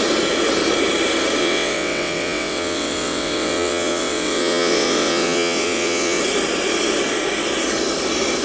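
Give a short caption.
Piranha 4005 handheld car vacuum cleaner, powered from the car's lighter socket, running steadily while it vacuums a fabric car seat: a constant small-motor whine over an even rush of air.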